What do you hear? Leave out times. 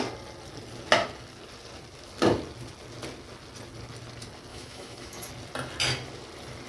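A metal slotted spoon stirring and scraping vermicelli against an aluminium kadhai.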